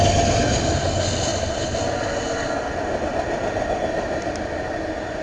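Passing train: a steady low rumble of engine and wheels on the rails that slowly fades.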